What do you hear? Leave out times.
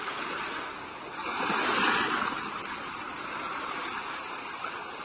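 Soft ocean surf breaking and washing up the shore.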